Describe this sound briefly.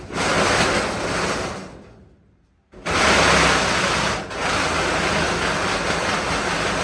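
Reciprocating saw (Sawzall) cutting through a galvanized sheet-metal furnace return boot.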